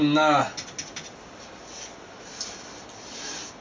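A man's short, drawn-out hesitation sound in his voice just after the start, then quiet room tone with a few faint clicks.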